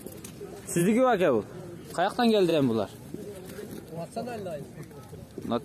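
Sheep bleating: two loud bleats about one and two seconds in that fall in pitch with a quaver, then fainter bleats later.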